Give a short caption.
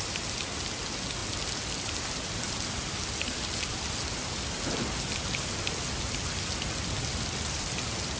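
Steady rain with rolling thunder.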